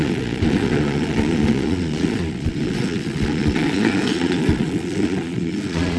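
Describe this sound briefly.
Mountain bike rolling fast over a wooden indoor trail: a steady rumble of tyres on the boards with wind on the camera microphone, and irregular short knocks and rattles from the bike.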